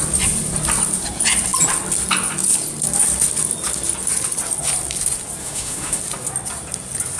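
Small dog giving short yips and whimpers, fading toward the end.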